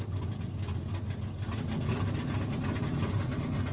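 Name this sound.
truck engine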